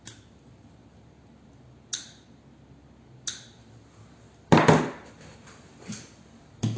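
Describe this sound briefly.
Side cutters snipping the leads on a small circuit board.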